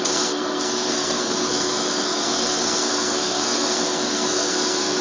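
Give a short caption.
Airbrush spraying Createx Autoborne primer sealer in light coats.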